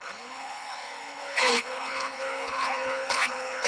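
Ovente immersion hand blender's motor spinning up with a short rising whine, then running at a steady pitch while its blades crush ice cubes in a plastic pint jar. Loud crunching rattles of ice come about one and a half seconds in and twice near the end.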